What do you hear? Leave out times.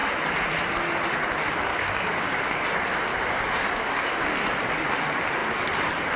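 Audience applauding steadily, with a few voices calling out over it.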